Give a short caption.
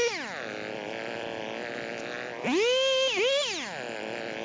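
Chainsaw in a sped-up recording, revving up and falling back in about nine short bursts and idling in between.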